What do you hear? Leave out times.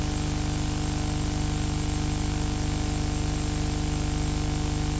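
Steady hiss and electrical hum of the recording, with no distinct sounds.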